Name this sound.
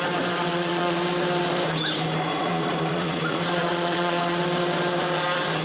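CNC router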